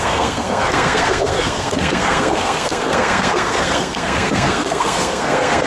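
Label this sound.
kayak paddle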